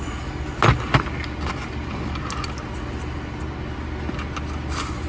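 Two sharp knocks about a second in, the first the louder, as small knife parts and a driver bit are set down and handled on a cardboard-covered table, followed by a few faint clicks.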